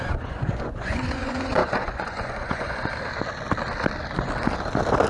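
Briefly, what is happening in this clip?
Radio-controlled toy car driving over pavement and grass.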